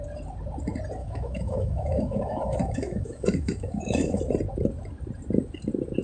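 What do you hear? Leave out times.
Low, uneven rumble of a moving car heard from inside the cabin, with irregular clicks and knocks scattered through it.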